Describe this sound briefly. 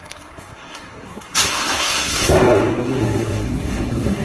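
A 2018 Ford Mustang GT's 5.0-litre Coyote V8, running on E85 with catted headers, cold-started.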